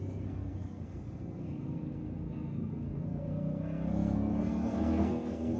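Engine of a Honda Shadow 125 motorcycle, a small 125 cc V-twin, running under way, easing off slightly about half a second in, then pulling harder and rising in pitch from about three and a half seconds in.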